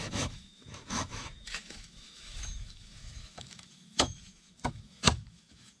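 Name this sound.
hatchet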